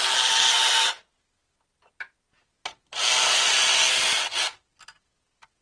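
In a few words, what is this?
cordless ratchet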